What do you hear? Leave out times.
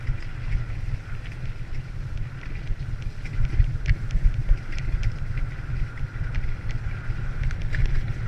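Bicycle tyres crunching and rolling over a wet gravel trail at riding speed, with wind buffeting the microphone and scattered rattling clicks from the bike.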